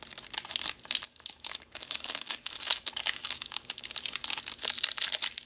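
Foil wrapper of a Pokémon trading card booster pack crinkling in the hands as it is torn open across the top, a continuous dense crackle.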